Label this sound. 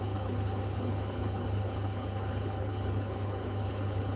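lathe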